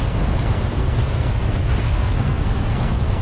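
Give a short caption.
Steady wind noise buffeting the microphone of a moving car, a heavy low rumble with a hiss above it and no clear engine note.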